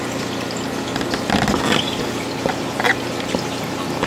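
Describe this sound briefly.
Steady hum and running-water noise of an aquarium's pump or filter.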